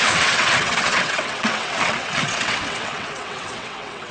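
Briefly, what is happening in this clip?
A large boat's fiberglass and wood cabin crunching, cracking and splintering as an excavator bucket tears it apart.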